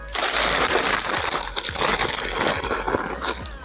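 Packaging wrapper crinkling and rustling as a football boot is handled and pulled out of it, with many sharp crackles starting about a third of a second in.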